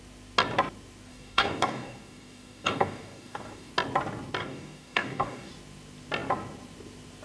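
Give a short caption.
Wooden staffs knocked on a stage floor.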